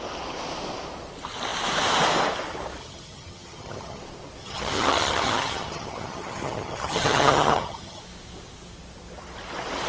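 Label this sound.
waves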